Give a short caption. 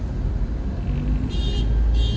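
Car driving in city traffic, heard from inside the cabin: a steady low rumble of engine and road.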